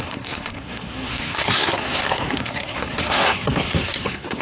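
Paper packaging crinkling and rustling in irregular bursts as a sneaker is handled and turned in the hands, with scattered small clicks and a soft bump about three-quarters of the way through.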